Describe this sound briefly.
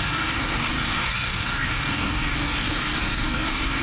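Motorcycle engine running while riding, its low pulsing exhaust note under wind noise on the microphone.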